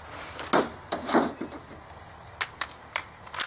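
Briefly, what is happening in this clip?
Handgun being handled and readied to fire.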